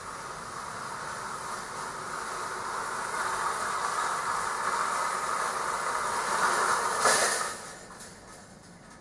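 Metal supermarket roll cages rumbling and rattling on their wheels, growing louder over several seconds, then a crash about seven seconds in as a cage is rammed into its slot. The noise falls away quickly after the crash.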